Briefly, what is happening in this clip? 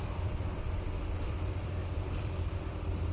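Steady low hum of an EF81 electric locomotive running off into the distance.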